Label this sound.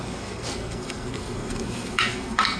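angle grinder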